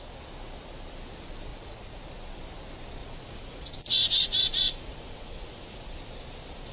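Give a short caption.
A songbird singing.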